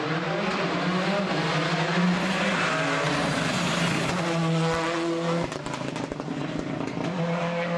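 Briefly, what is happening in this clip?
Rally car engines at full throttle, pitch climbing and dropping again and again as they rev up through the gears and lift off for corners.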